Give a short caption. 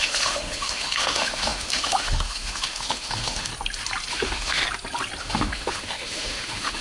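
Water trickling and splashing.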